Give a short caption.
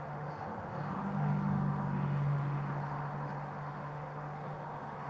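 Steady hum inside a parked police car with its engine running.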